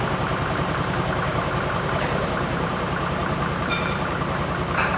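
Miele Navitronic front-loading washing machine running a cottons programme: a steady motor hum and rumble, with a few brief light clicks.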